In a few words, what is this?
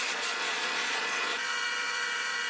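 buffing wheel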